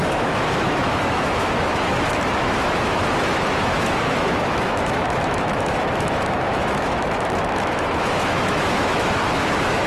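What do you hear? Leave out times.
Loud, steady rushing of wind and propeller noise on the microphone of a small camera mounted on an airplane in flight.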